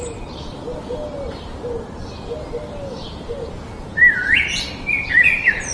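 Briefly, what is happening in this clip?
Java sparrows chirping.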